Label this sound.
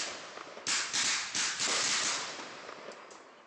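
fireworks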